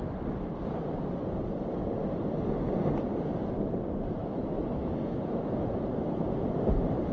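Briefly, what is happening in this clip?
Steady rush of a glacier-fed river in flood, heard from a kayak in the rapids, with wind buffeting the microphone.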